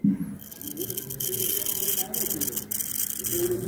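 Safety razor scraping through lathered long hair on the scalp in repeated rasping strokes, starting shortly after a brief silence.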